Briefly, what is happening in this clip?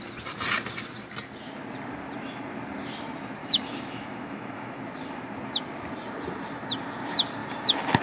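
Newly hatching chicks peeping: short, high, single chirps spaced irregularly, over a faint steady hum.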